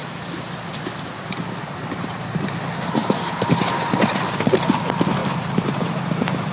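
Hoofbeats of a cantering horse on a sand arena. They get louder as the horse passes close, about halfway through, then ease off as it moves away.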